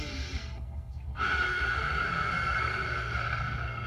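A man breathing deeply, as in breath work: a breath ending about half a second in, then after a short pause a long, steady breath of about three seconds.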